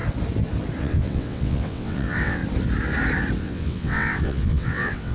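Crows cawing, a string of harsh calls about one a second, the longest a little past the middle, with short thin chirps of small birds higher above.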